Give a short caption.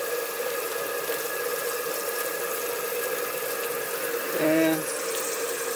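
Live-steam model boiler and Maxwell Hemmens Max 11 steam engine running at low pressure (about 30 psi), giving a steady hiss and hum that the owner calls quite loud.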